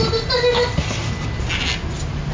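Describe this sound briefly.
Crinkling and clicking of plastic wrap, styrofoam and cardboard as a convection oven's glass bowl is handled in its box. A child's voice chatters and calls out now and then.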